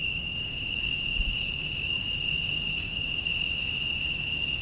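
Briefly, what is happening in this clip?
Crickets trilling in one steady, unbroken high-pitched note.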